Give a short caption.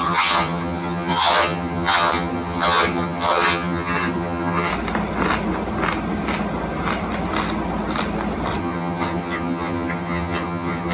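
A crunchy homemade chip being bitten and chewed.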